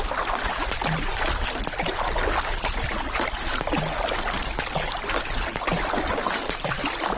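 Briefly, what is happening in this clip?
Steady rushing and gurgling of river water.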